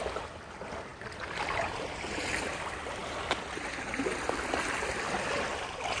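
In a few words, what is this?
lake waves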